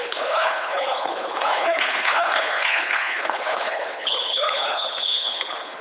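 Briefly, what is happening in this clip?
Basketball game sounds in a gym hall: players shouting and calling to each other.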